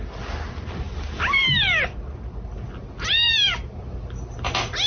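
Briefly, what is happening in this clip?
A three-week-old kitten mewing over and over.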